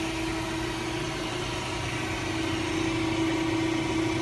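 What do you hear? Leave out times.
Arpeco slitter rewinder running, its drive giving a steady mechanical hum with a constant whine.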